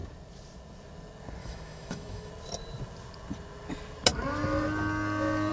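Small ticks and rustles, then a sharp click about three and a half seconds in, followed at once by an electric motor on the Piper Aztec spinning up into a steady whine and hum with several held tones.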